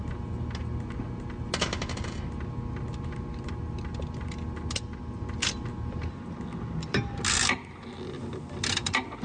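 Hand ratchet clicking in short runs, with metal clinks of the socket and fittings, as the brake line's banjo bolt with its crush washers is snugged down onto the caliper.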